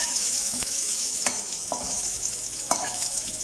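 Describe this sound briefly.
Curry leaves, green chillies and mustard seeds sizzling in hot oil in a steel kadai, frying for a tadka tempering. A slotted metal spoon stirs them, scraping and clicking against the pan.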